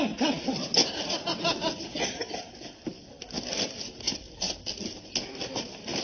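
Rustling and crinkling of a carrier bag, with scattered light knocks and footsteps as shopping is carried and set about.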